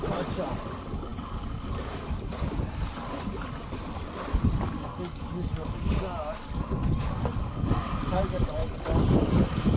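Wind buffeting the microphone over water washing against a small boat's hull, with snatches of voices.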